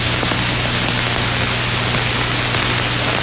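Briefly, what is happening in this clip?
Steady hiss and low hum with scattered faint clicks and pops: the background noise of an old film soundtrack.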